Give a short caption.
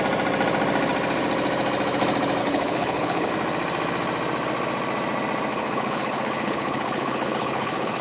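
Diesel engines of an Ursus C-4011 tractor and an O&K front loader running at a steady speed, with a rapid knocking beat.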